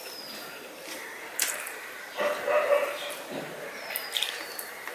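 Eating by hand: fingers mixing rice on a steel plate, then chewing with sharp wet mouth clicks. A short high call that falls in pitch sounds twice in the background, near the start and about four seconds in.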